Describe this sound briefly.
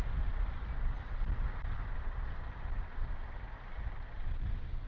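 Road traffic.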